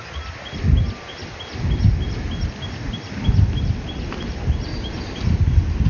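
Wind buffeting the microphone in low rumbling gusts, about one a second, over a short high chirp that repeats about three times a second and stops about five seconds in.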